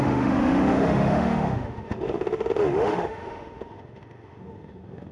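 Off-road motorcycle engine revving hard, its pitch swinging up and down. There is a short dip about two seconds in, then another burst of revs. It settles to a much quieter low running after about three and a half seconds.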